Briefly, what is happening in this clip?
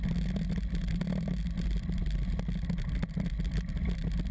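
Mountain bike rolling over a loose gravel track: a steady low rumble of tyres on stones and wind on an action camera's microphone, with frequent small rattles and knocks from bumps.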